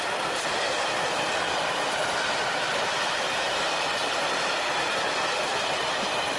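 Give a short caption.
Freight wagons of an electric-hauled goods train rolling past at speed close by.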